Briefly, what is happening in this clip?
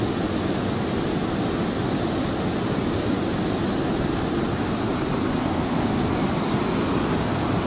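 Waterfall and the stream cascading over boulders below it: a steady rush of falling water that grows gradually louder.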